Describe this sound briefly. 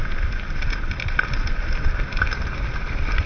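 Mountain bike descending a loose gravel track: wind noise on the camera's microphone, with tyres running over the gravel and scattered clicks and rattles from the bike.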